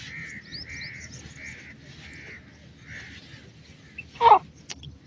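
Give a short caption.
Grey francolin calling.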